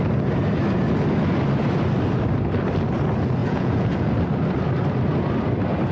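Wooden roller coaster train running along its track at speed, a steady loud rumble with wind rushing over the microphone.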